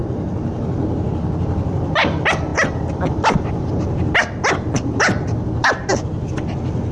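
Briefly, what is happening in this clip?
Pomeranian puppy yapping in play, short sharp barks.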